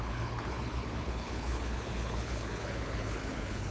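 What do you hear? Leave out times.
Steady town road-traffic noise: a continuous low rumble of passing cars, with no single event standing out.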